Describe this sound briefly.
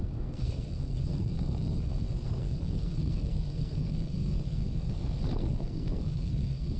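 Wind rushing over the microphone of a camera on a moving bicycle: a steady, loud low rumble.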